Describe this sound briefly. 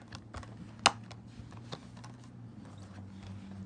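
Plastic Blu-ray cases being handled.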